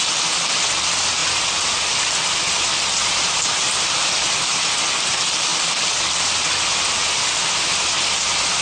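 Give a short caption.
Steady rain: an even hiss with faint, scattered drop ticks, unchanging throughout.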